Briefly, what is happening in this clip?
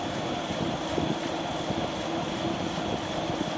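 Städeli surface ski lift running at its station.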